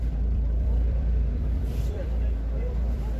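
A steady low rumble with faint voices talking in the background.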